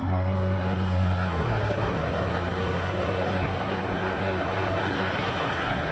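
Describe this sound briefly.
Honda Super Cub 110's small single-cylinder engine running steadily under way, with heavy wind rush over the microphone.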